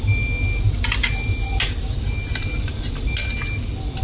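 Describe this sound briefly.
Clicks and light knocks of plastic toy trucks being handled, turned over and set down, scattered irregularly, over a steady low hum and a faint high tone that pulses at a regular pace.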